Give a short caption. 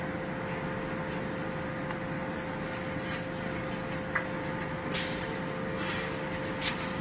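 Vertical baler's hydraulic power unit running with a steady hum and a constant whine, with a few sharp clicks and knocks from hands working at the compressed bale.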